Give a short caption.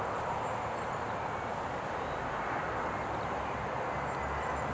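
Steady outdoor background noise.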